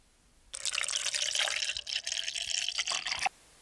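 Liquid pouring and splashing into a bowl for about three seconds, starting shortly after the word "pour" and cutting off suddenly.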